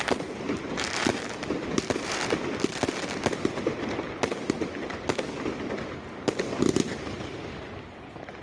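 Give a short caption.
Aerial fireworks going off in a dense barrage.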